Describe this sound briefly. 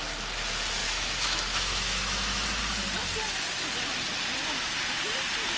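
A car passing on a wet road, with tyre hiss and a low engine hum, while people talk faintly in the background.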